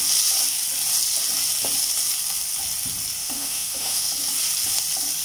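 Chopped onions and cumin seeds sizzling in hot olive oil in a pan as they are sautéed, stirred with a spatula that gives soft, occasional scrapes.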